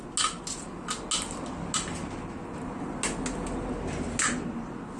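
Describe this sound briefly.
Tin snips cutting thin steel wire grill mesh: about a dozen sharp snips at irregular spacing as individual wires are cut through.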